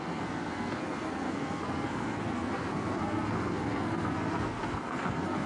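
Blustery wind crackling on the microphone, swelling about half a second in and then steady, with a tracked excavator's engine running underneath.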